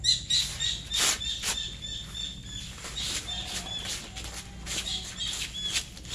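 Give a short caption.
A hand brush swept in quick, irregular strokes over a cast cement pillar's base, scraping off loose cement to tidy it before polishing.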